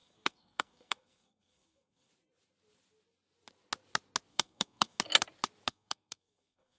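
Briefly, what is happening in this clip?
Sharp, evenly spaced taps or knocks.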